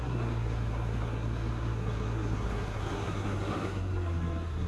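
Nissan 240SX (S14) engine idling steadily moments after starting, heard from inside the cabin.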